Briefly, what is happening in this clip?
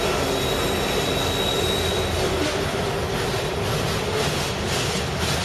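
KCS EMD SD70ACe diesel locomotive passing.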